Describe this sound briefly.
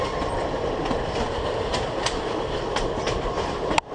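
Narrow-gauge steam train carriages rolling along the track: a steady rumble with irregular clicks and clacks of the wheels over the rails.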